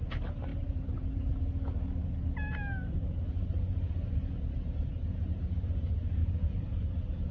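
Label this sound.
cat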